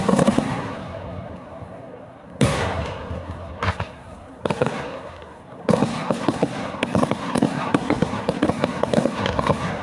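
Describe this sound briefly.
Daytime fireworks shells bursting overhead.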